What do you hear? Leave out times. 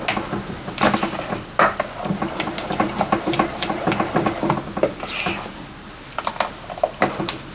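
A red plastic spoon stirring flour-and-water batter in a stainless steel bowl.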